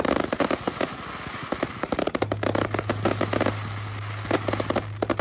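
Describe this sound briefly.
Fireworks display: a rapid, dense string of bangs and crackles from aerial shells and gold crackling bursts.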